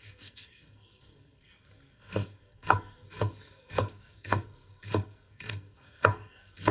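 Chef's knife chopping a jalapeño pepper on a cutting board: a couple of quiet seconds of light slicing, then about nine sharp chops at a steady pace of nearly two a second.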